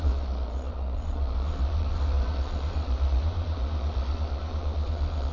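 Diesel-electric locomotives running as they creep along the track: a low, deep rumble that throbs several times a second.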